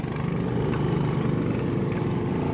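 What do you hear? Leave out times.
Engines of a Honda Big Red and a go-kart running steadily as both climb a dirt trail.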